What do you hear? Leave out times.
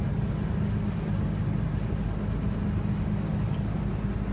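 Small harbour passenger ferry underway, its engine running with a steady low drone, over the rush of water along the hull and wind on the microphone.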